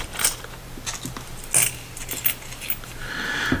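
Loose pre-1965 90% silver US coins (dimes, quarters and half dollars) clinking against each other as they are handled out of a small plastic bag: a few scattered sharp clicks, the loudest a little under two seconds in.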